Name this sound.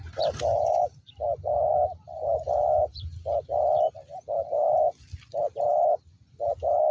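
dove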